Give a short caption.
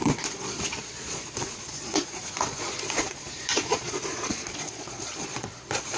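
A cardboard parcel being cut open with a small folding knife and unpacked by hand: scattered scrapes, taps and rustles of cardboard and packing tape.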